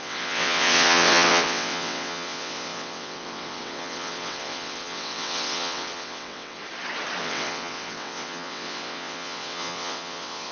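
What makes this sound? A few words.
ocean waves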